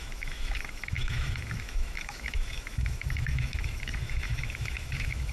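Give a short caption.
Wind buffeting an action camera's microphone, an uneven low rumble that comes and goes, with scattered light clicks and taps throughout.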